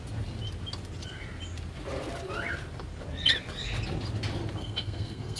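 Lovebirds chirping faintly, with short scattered chirps and one louder chirp about three seconds in.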